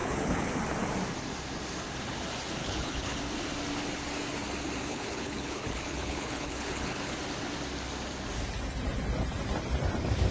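Steady rush of fast-flowing muddy floodwater, mixed with wind buffeting the microphone. The noise changes abruptly twice as one phone recording cuts to the next.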